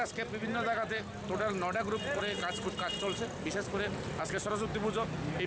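A man speaking in an outdoor interview, with steady street traffic noise underneath.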